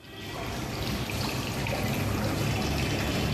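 Water trickling and splashing in a small courtyard fountain, fading in after a brief silence and growing steadily louder.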